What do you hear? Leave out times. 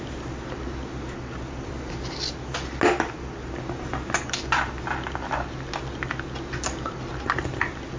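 Small scattered plastic clicks and rattles as a micro servo is handled and pressed into a 3D-printed plastic robot chassis.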